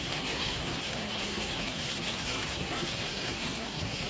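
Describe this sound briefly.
Heavy rain as a steady, loud rushing noise, first heard from inside a moving car with rain on the windscreen and road noise.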